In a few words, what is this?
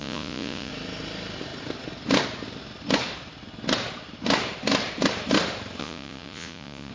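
ATV engine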